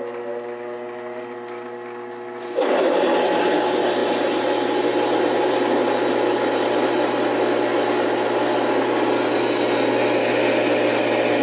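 Benchtop lathe motor whining steadily. About two and a half seconds in, a large 29 mm drill bites into steel and a loud, continuous grinding cut sets in. The cut loads the small lathe's motor too heavily.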